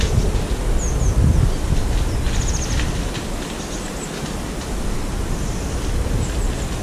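Footsteps scuffing and rustling through dry grass and leaf litter, with a low rumble of wind on the microphone. A few faint, high bird chirps come through now and then.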